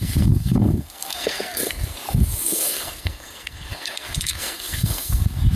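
Handling a lead shotline weight on a pebble beach: irregular scuffs and crunches of gravel underfoot, and a few sharp clicks of the weight's metal snap and swivel about two-thirds of the way in. Low rumble runs underneath.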